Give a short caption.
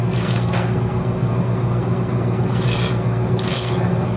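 A sawmill's machinery runs with a steady low hum. Over it comes a series of rhythmic rasping, clattering strokes.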